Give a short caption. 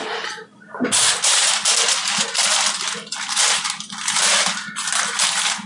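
A hand rubbing marinade into a whole red snapper lying on aluminum foil: irregular crackling rustles of the foil and wet rubbing strokes.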